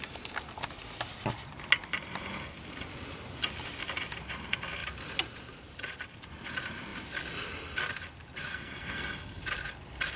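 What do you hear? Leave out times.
Scattered light metallic clicks, clinks and scrapes of an oxygen sensor and hand tools being handled under a car as the new sensor is threaded into the exhaust by hand.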